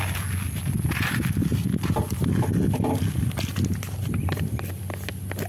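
Camera handling noise: irregular knocks and rubbing as the phone is fitted to a motorcycle's handlebar, over a steady low hum.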